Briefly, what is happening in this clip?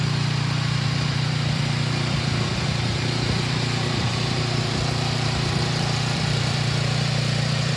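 AGT Industrial L12 mini excavator's small engine idling steadily, an even hum that holds its pitch throughout.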